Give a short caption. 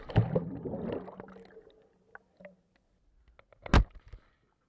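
Water splashing and sloshing close to the camera.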